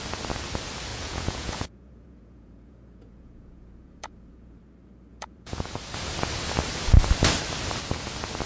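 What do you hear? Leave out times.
Steady hiss of a noisy voice recording.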